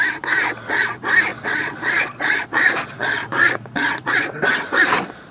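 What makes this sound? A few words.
wire saw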